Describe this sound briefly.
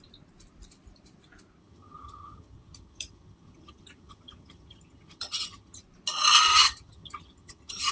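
Chewing a mouthful of soft rice porridge, with scattered clicks of a metal spoon on the bowl.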